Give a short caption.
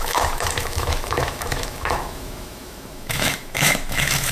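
A red silicone-coated whisk stirring butter cubes into thick lemon curd in a saucepan, a close run of wet stirring and scraping strokes against the pan.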